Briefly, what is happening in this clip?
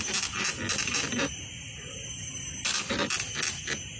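Small clicks and scrapes from handling a PCP air rifle.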